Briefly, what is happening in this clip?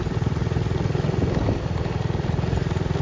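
Motor scooters riding along a road.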